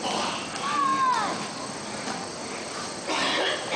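A single animal call about a second in, rising briefly and then falling in pitch, with short bursts of rustling noise shortly before it and again near the end.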